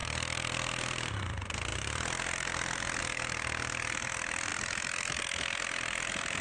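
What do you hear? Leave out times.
Yamaha Grizzly 660 quad's single-cylinder engine revving under load as it churns through deep snow.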